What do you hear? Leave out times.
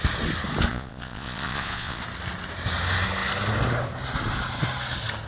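Car engine revving.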